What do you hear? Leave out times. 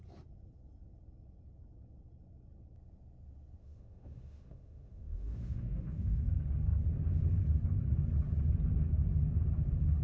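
Car engine and road rumble heard inside the cabin while driving.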